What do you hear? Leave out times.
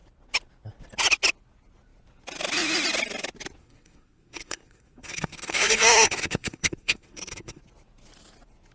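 Handling noise at an aluminium window frame.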